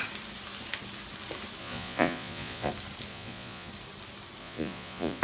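Onions and ground spices sizzling in a nonstick wok while a wooden spoon stirs them, with several short knocks of the spoon against the pan.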